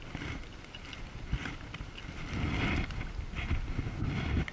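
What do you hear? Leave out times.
Water lapping and sloshing close to the microphone, with an uneven rumble of wind on the mic and scattered crackly splashes.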